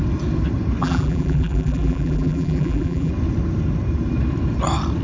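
Airliner cabin noise on short final, heard at a window seat over the wing: a steady low rumble of the jet engines and air rushing past the extended flaps. Two brief higher sounds cut in, about a second in and near the end.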